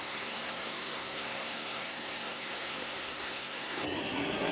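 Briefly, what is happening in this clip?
A steady rushing hiss fades in.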